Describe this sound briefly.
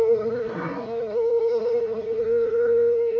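Federal Signal 2001-130 electromechanical outdoor warning siren sounding its steady alert signal: one held pitch that swells and fades as the rotating horn sweeps past, growing slowly fainter overall.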